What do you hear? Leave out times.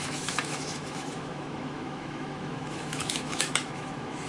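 Origami paper being handled and folded on a wooden tabletop: irregular crisp rustles and swishes as the paper is folded corner to corner and fingers run along the crease, over a steady low hum.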